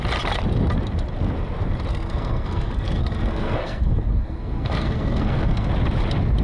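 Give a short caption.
Wind rush on the action camera's microphone and the tyres and drivetrain of a Specialized Demo 8 downhill mountain bike rolling fast over a packed-dirt jump trail.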